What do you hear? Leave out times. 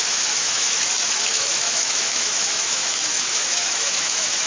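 Heavy rain falling steadily on a wet street, an even hiss throughout.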